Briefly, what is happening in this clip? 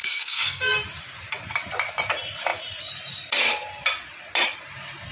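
Metal hand tools clinking and knocking against the Bajaj Pulsar 150's engine parts during repair work.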